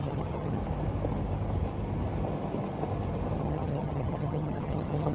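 A go-kart running steadily along a gravel drive, its motor humming under the crunch and rumble of the tyres on loose gravel.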